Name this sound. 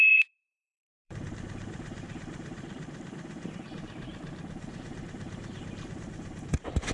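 beep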